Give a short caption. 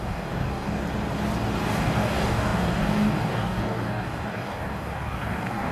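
A motor vehicle passing by.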